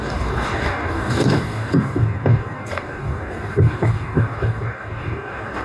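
Knocks and thumps on a fire truck's crew cab as someone climbs up into it, about nine in two bursts over a low steady rumble; the first knock is the loudest.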